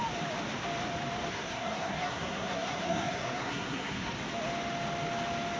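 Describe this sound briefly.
Steady rushing of flowing water.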